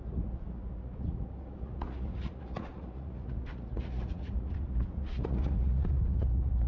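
Tennis rally: sharp knocks of racket strings striking the ball, several in quick succession, with shoe scuffs on an artificial-grass court. In the last two seconds a loud low rumble of wind on the microphone rises over them.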